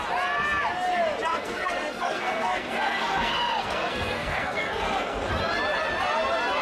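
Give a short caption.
Crowd of boxing spectators talking and calling out over one another, many voices overlapping.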